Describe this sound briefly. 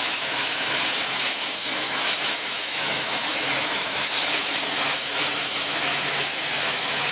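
Safety valve of BR Southern Region rebuilt light Pacific 4-6-2 steam locomotive 34046 Braunton blowing off: a loud, steady hiss of escaping steam, the sign that the boiler is at full working pressure.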